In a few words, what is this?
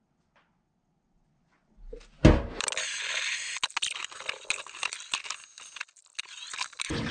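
running water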